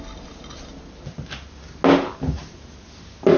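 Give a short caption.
An egg being cracked and its shell broken apart over a small dish to separate the yolk.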